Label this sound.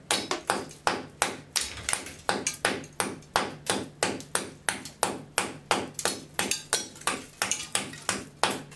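hammer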